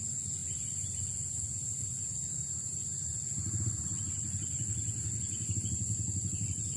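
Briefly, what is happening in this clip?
Outdoor ambience.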